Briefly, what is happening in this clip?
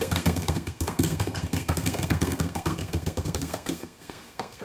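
Fast typing on a laptop keyboard.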